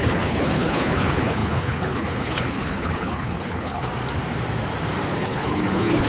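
Steady background road-traffic noise, with a faint click about two and a half seconds in. The sound cuts out briefly near the end.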